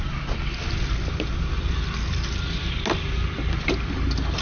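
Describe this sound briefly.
Water poured from a small bucket onto bare garden soil.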